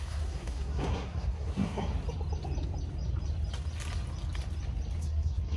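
Outdoor rural ambience: birds chirping faintly over a steady low hum, with a few scattered clicks and knocks.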